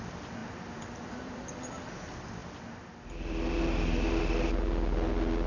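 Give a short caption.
Steady street-traffic ambience.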